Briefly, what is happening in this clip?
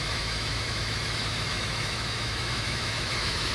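Steady drone of a light aircraft's engine and propeller with rushing air noise, heard from inside the cockpit in flight.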